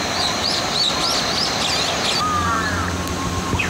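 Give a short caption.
Wild birds singing faintly in the hillside woods around the lake.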